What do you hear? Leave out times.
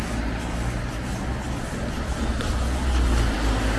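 Road traffic on a city street.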